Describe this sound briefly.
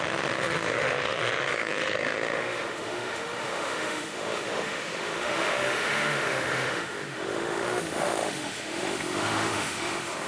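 Enduro dirt-bike engines revving up and down repeatedly as the bikes ride through a shallow creek crossing, with water splashing.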